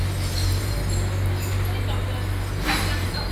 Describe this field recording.
Road Construction, Traffic Sound, Binaural recordings, Sony PCM D50